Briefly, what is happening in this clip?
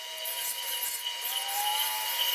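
Bandsaw running with a steady high whine as its blade cuts curves in a white-faced board. The cutting noise rises and falls as the board is fed, with brief breaks where the sound drops out.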